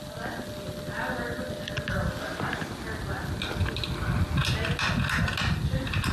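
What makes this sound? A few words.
ceiling fan pull chain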